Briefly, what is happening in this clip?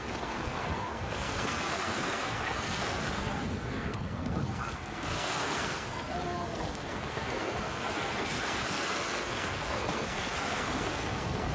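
Sea surf washing close by.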